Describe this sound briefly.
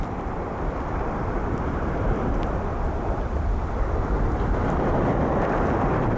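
Waves breaking and washing on a shingle beach, with wind rumbling on the microphone.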